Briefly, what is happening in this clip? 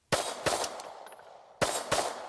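SIG M18 9mm pistol fired in quick pairs of shots (double taps), each shot ringing out briefly before the next, as the trigger is run fast.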